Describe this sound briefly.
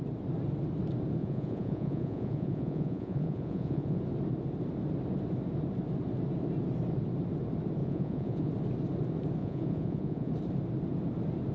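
Steady low cabin noise of an Airbus A330-300 airliner in cruise, the even rush of air and engines heard inside the cabin.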